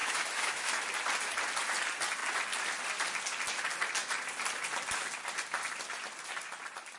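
Audience applauding steadily after a talk, fading out in the last second or so.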